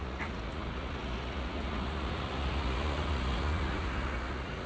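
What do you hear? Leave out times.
Road traffic on a town street: cars passing with a steady low engine and tyre rumble that swells and eases.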